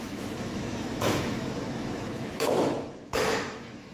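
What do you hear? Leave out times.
Meat cleaver chopping through a rack of ribs on a round wooden chopping block: about twenty sharp blows at an uneven pace.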